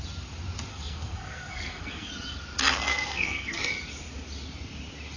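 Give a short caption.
A large pot at a rolling boil, with a metal skimmer scraping and tapping against the pot and the wooden bowl as the foam is skimmed off the boiling beef heart.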